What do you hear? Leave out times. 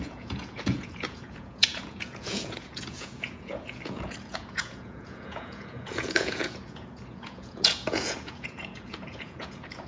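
Someone eating a bowl of bulalo (beef bone-marrow soup) with rice: irregular clinks of a utensil on the bowl, sips and slurps of broth, and chewing.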